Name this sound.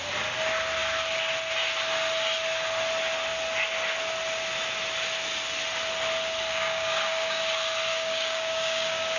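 shop vacuum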